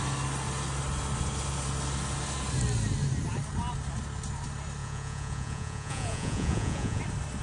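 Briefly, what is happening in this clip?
Farm diesel engine running steadily at low revs.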